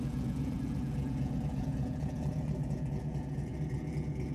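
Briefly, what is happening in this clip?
Boss 429 V8 with two Holley four-barrel carburetors idling steadily through large-tube headers and a dual exhaust.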